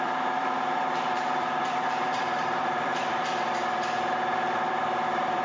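Duramax V8 diesel engine running steadily above idle on a test stand, fitted with large-bore fittings in both fuel rails. A few faint clicks come through in the middle.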